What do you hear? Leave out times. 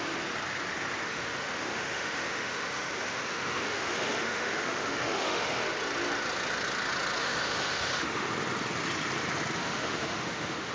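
Steady rush of wind and road noise on the microphone of a bicycle moving through traffic, with the engines of motor vehicles running close alongside.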